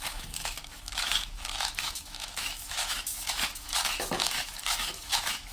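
Salt shaken from a plastic salt shaker over mushroom caps: a quick, repeated rattle of salt grains against the plastic, with a light patter as they land.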